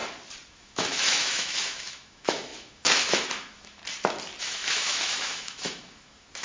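Stiletto high-heeled pumps stepping on and tearing loose paper sheets on a tiled floor. Several sharp heel clicks on the tile fall between stretches of paper crinkling and tearing underfoot, each about a second long.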